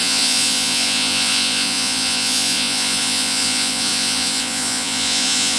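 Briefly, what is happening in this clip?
Hot air rework station blowing a steady hiss of hot air, melting the solder to lift a chip off a circuit board, over a steady low hum.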